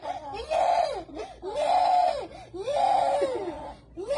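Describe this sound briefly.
A small child crying: a string of about seven high-pitched cries, each rising and falling in pitch, with short breaths between them.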